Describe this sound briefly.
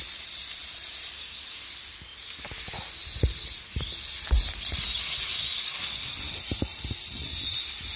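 UDI RC U817 toy quadcopter's small motors and propellers whining high-pitched, the pitch wavering up and down as it flies and flips. Several sharp knocks are scattered through it.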